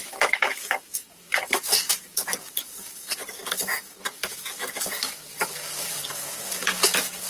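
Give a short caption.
A homemade wood lathe driven by a washing-machine motor spins down.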